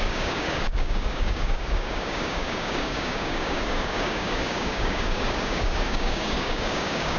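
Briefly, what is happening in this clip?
Steady wash of sea waves.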